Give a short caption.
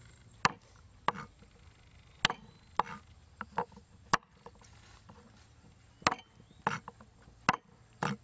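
Chopping.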